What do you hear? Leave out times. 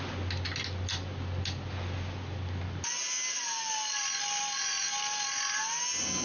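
Several sharp metal clicks as the guard on a Nitto Kohki pneumatic belt sander is swung to a new angle.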